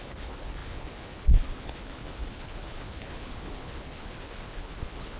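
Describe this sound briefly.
Steady hiss of background noise.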